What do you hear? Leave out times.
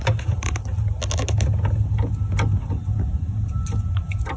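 Scattered light clicks and taps of a screw on a flexible-shaft driver bit being fiddled into a headlight mounting hole in the plastic housing.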